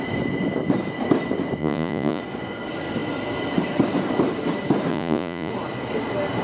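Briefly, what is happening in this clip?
London Underground District line S Stock train rolling slowly past over the junction pointwork.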